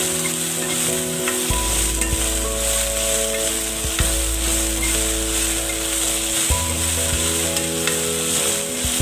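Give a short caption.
Chopped coriander leaves sizzling in hot oil with green chillies and garlic in a kadai, stirred with a spatula that scrapes and taps against the pan.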